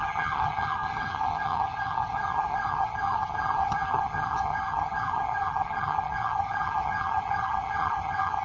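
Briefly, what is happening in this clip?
A calling night animal.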